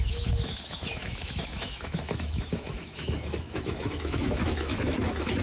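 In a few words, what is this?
horse hooves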